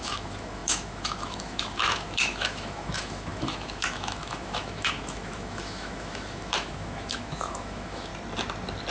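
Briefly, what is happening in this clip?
Close-up eating sounds: a person biting and chewing crisp fish-sauce fried chicken wings.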